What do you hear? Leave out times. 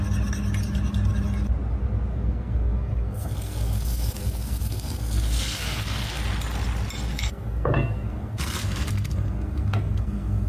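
Eggs sizzling as they fry in a hot pan with slices of sausage, with a spoon clinking against the bowl and pan.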